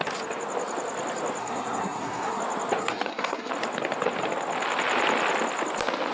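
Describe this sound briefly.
Fireworks display.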